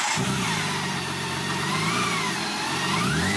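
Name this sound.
motorcycle engine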